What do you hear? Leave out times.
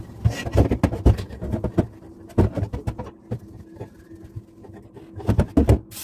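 Stainless steel pot and lid knocking and clattering against a metal kitchen sink as they are handled for washing.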